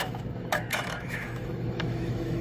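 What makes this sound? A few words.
cordless driver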